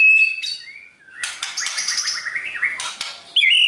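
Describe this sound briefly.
White-rumped shama singing loud bursts of whistled phrases that slide up and down in pitch, separated by short pauses.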